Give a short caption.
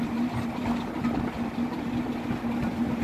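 Class 33 diesel locomotive's Sulzer eight-cylinder engine running as it hauls the train, heard from an open carriage window just behind it, with heavy wind buffeting on the microphone.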